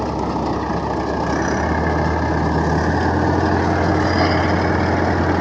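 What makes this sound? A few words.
tractor engine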